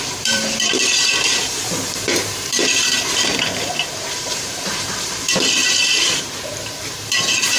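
Slotted metal spatula stirring chicken and garlic paste in a hot, oily metal pot: about four bursts of scraping and sizzling with clinks of metal on metal, over a steady frying sizzle.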